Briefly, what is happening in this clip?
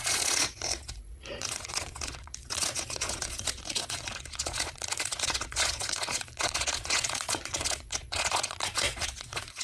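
Yellow Paqui One Chip Challenge wrapper being torn open and crinkled by hand, in repeated bursts of crackling with brief pauses between them.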